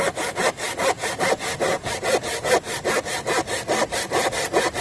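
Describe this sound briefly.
Hand saw cutting through wood in quick, even back-and-forth strokes, stopping briefly a few times before carrying on.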